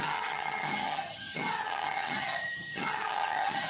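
A troupe of Shacshas dancers shouting together in unison: three long calls, each falling in pitch, about one every second and a half.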